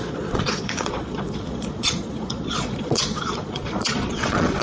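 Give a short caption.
A person biting into and chewing Marian plums (plum mango) close to the microphone: irregular crisp crunches, with chewing noise between them.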